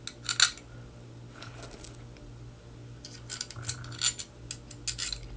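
Small metal screws and a screwdriver tip clicking against the metal lens-mount cover as the screws are set into their holes and turned in. The clicks come in small clusters, busiest near the start and again past the middle.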